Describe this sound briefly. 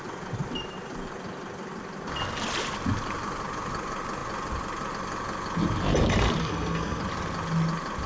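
Small aluminium boat being hauled by hand onto a submerged trailer.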